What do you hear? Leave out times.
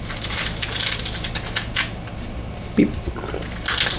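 A Pokémon card booster pack being torn open and its wrapper crinkled, with the cards inside slid out and handled.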